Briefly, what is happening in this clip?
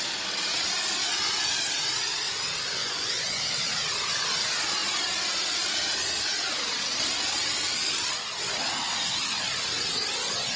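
Pressure washer spraying a car: a loud, steady hiss of the water jet that starts abruptly and wavers in tone as the spray sweeps back and forth.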